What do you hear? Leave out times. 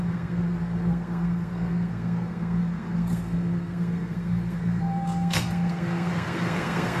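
Steady electric hum of a Toronto subway train stopped at a station platform.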